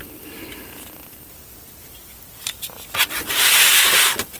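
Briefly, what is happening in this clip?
Xbox Series X parts handled by hand: plastic rubbing and scraping, with scattered clicks and a few sharp knocks as the pieces are moved about.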